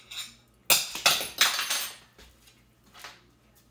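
A metal fork clinking and scraping against a ceramic plate, three or four sharp strikes between about one and two seconds in and a fainter one near the end.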